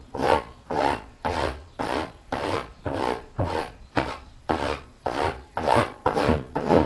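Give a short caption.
Hand rasp filing the cut edge of a plastic barrel to round it off.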